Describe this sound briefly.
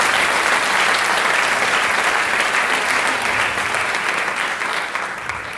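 Audience applauding.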